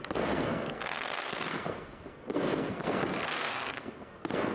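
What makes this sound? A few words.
firework cake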